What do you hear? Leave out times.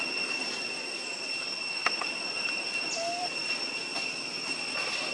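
Steady insect drone.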